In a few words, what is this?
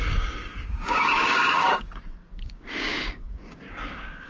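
breathing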